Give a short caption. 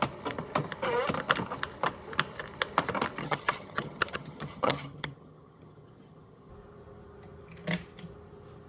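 Modified Miele toy washing machine tumbling a toy turtle in soapy water: fast, irregular clattering and knocking with sloshing as the drum turns.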